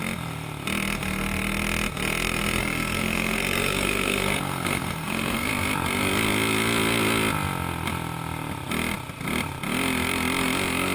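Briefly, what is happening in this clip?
Dirt kart engine running hard, its pitch climbing and dropping again and again as the throttle is opened and eased.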